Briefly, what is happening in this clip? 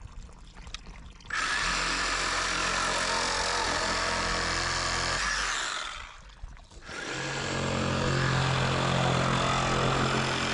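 Shovel scraping and chopping in wet, muddy soil, with wind buffeting the microphone.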